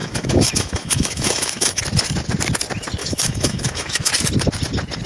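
Footsteps on dry sandy ground with the crackle and snap of dry twigs and brush, as a person walks through thorny scrub: uneven soft thuds under many small sharp clicks.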